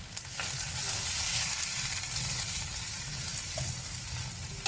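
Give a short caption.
Bell pepper chunks sizzling in a hot stone-coated wok while a slotted spatula stirs them, with scattered taps and scrapes of the spatula against the pan.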